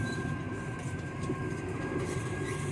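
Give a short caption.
Tractor engine running steadily under way while towing a full slurry tanker, heard from inside the cab: a constant low drone with thin whining tones that drift slowly in pitch, and light rattles.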